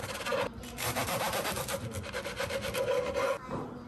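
Kitchen knife sawing back and forth through a bread sandwich onto a wooden cutting board, rasping through the crust. A short cut comes first, then a longer run of quick strokes from about a second in until shortly before the end.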